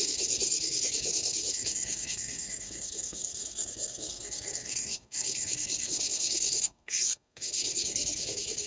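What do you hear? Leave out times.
Steel deba knife blade rubbed back and forth on a Shapton Glass 320-grit whetstone, a continuous gritty scraping.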